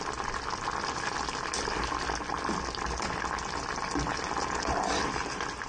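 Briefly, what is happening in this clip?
Coconut milk with fish simmering in an aluminium pot, a steady bubbling.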